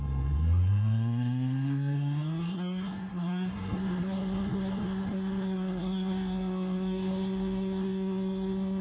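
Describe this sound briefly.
Rock crawler's engine revving hard under load on a steep sandy climb, the revs rising and falling again and again.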